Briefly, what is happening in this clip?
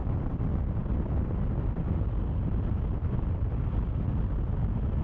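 Yamaha NMAX V2 scooter's 155 cc single-cylinder engine held flat out near its top speed of about 110 km/h, almost buried under a loud, steady rush of wind on the microphone.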